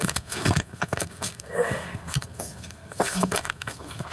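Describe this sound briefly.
Irregular clicks and knocks, the handling noise of a phone being held and moved about in the hand.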